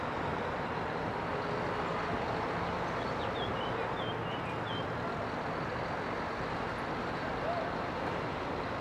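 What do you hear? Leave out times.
Steady noise of lorry engines and harbour traffic as trucks drive off a roll-on/roll-off ferry.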